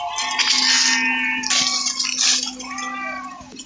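About three high, pitched bleats from a grazing flock of sheep and goats, each call bending up and down in pitch.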